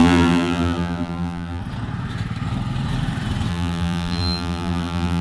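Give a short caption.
JCB 3DX Super backhoe loader's diesel engine working under load as its front bucket pushes soil, the engine note rising and falling with the throttle.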